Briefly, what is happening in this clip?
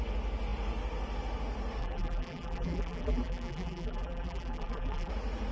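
Strong wind on a ship's open deck buffeting the microphone.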